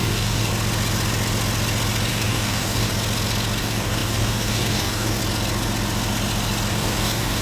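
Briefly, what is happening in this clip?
Diesel freight locomotive engine running steadily, a constant low hum with a noisy rumble over it.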